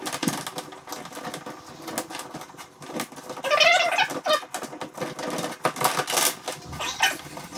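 Irregular clicking and rustling of electrical cable being worked through a downlight hole in a plasterboard ceiling, with a brief rising squeak about four seconds in.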